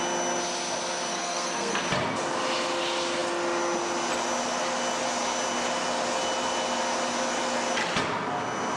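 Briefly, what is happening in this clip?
C92K-50KJ CNC fully hydraulic die-forging hammer at work.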